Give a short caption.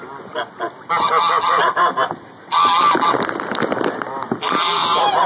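Greylag geese honking, several birds calling over one another.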